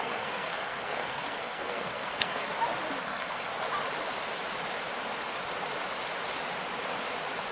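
Shallow river flowing with a steady rush of water, with a single sharp click about two seconds in.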